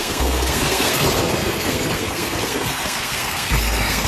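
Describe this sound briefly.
Muddy floodwater pouring over a rock ledge in a steady rush, with three short low thumps of wind on the microphone.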